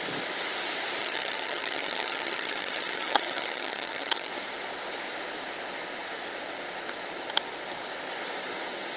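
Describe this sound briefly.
Wind rushing steadily through the leafy crowns of deciduous trees, a continuous surf-like hiss of moving foliage.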